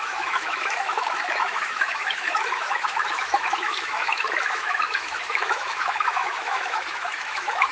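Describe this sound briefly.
Small forest stream babbling steadily, an even rush of water with fine splashing detail and no single splash standing out.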